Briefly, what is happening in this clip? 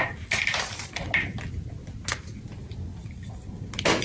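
Blocks of wet gym chalk crushed and squeezed in the hands: a run of irregular crunches and crumbling, with chalk pieces and drips falling into a bowl of water.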